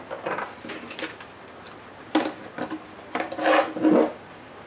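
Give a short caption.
Handling noise from a laptop motherboard being worked free of its plastic bottom case and lifted out: scattered light clicks and taps.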